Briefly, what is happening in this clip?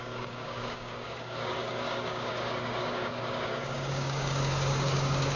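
Milling machine running a half-inch end mill that cuts into a 4140 steel axle adaptor clamped on a rotary table.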